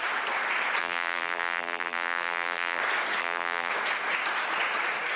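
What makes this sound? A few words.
audience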